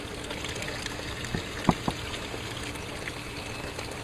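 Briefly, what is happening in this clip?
Steady trickle of running water in an aquaponics system.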